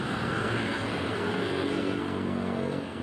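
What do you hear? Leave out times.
Road traffic passing close by: motorcycles and cars going past, a continuous wash of engine and tyre noise with the engine notes of passing vehicles swelling and fading.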